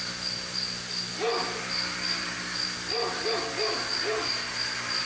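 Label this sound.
crickets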